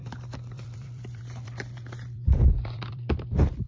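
Plastic bubble wrap crinkling and a small cardboard box rustling as the item is pulled out of its packaging, with a few heavier handling thuds after about two and a half seconds. A low steady hum runs underneath.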